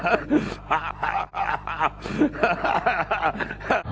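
A man chuckling and snickering in quick, repeated bursts, cut off abruptly near the end.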